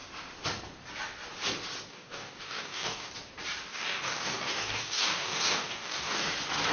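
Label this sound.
fabric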